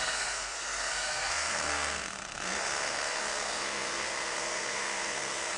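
Hyundai 20 mm SDS Plus rotary hammer in hammer-drill mode boring a hole into a wall with a masonry bit. It eases off briefly about two seconds in, then runs steadily again and stops right at the end.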